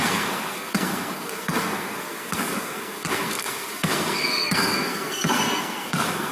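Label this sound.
basketball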